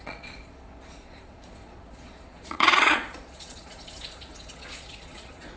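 A Shamrock macaw chick gives one loud, harsh squawk of about half a second, midway through.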